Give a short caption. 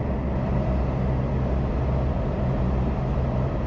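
Singapore MRT train running through a tunnel, heard from inside the passenger car: a steady rumble with a low hum.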